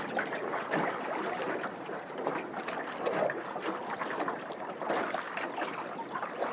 ruderboot, see, wasser, plätschern
Baden-Württemberg, Deutschland, European Union